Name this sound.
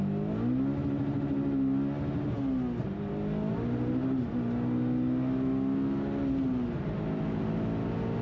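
car engine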